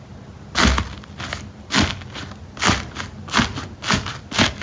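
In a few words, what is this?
slime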